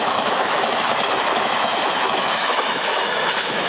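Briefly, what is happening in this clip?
Indian Railways Duronto Express running through a station at speed.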